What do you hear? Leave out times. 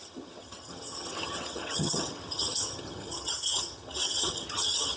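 Thin cedar shims being handled and pushed under a porcelain toilet base on a tile floor.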